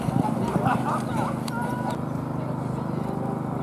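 Ponies' hoofbeats on a sand arena surface during the first half, over background voices and a steady low hum.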